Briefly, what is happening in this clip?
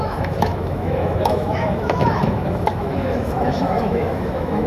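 Scattered sharp clacks of blitz chess play, with pieces set down on boards and the buttons of mechanical chess clocks pressed, about eight in all at irregular intervals. Under them runs a low murmur of voices.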